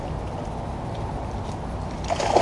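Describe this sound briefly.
A hooked largemouth bass thrashing at the water's surface while being played to the bank.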